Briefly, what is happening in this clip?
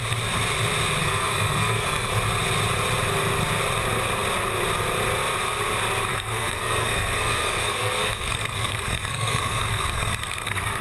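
Race car engine running steadily at speed around a paved oval, heard from inside the car, with a low, even drone and road and wind noise.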